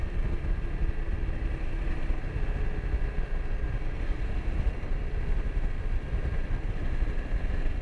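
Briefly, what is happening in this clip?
2021 Honda CRF300L Rally's single-cylinder four-stroke engine running steadily while the bike is ridden along a paved road, under heavy, deep wind rush.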